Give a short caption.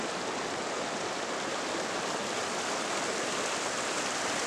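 Glacial meltwater stream rushing over the ice in a steady, even hiss.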